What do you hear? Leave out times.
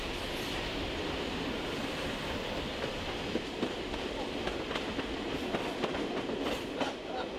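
Locomotive-hauled passenger train running, heard from a coach window: a steady rumble of wheels on rail with scattered clicks.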